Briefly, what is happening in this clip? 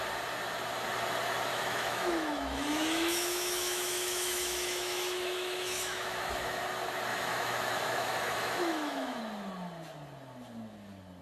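A miter saw and a Shop-Vac wet/dry vacuum start together: the saw motor spins up to a steady whine over the vacuum's rushing, and the blade is brought down through a piece of wood several times.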